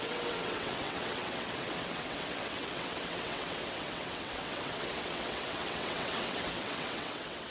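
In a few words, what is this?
surf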